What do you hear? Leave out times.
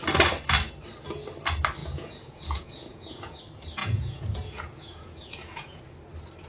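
Cut raw mango pieces being tipped into a vessel of mustard-oil spice mix and stirred in.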